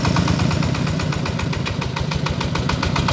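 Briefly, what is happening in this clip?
Single-cylinder diesel engine of a small articulated farm truck running.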